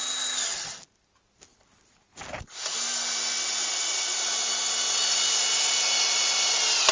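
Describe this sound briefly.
Cordless drill-driver (non-impact) driving a large cross-head screw into wood, with its clutch set to 15. The motor whirs steadily in three runs; the short middle one dips in speed and picks up again.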